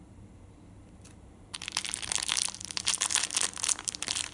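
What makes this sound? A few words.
plastic bag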